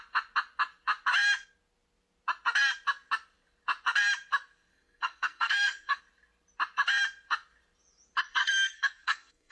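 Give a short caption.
Hen clucking in quick runs.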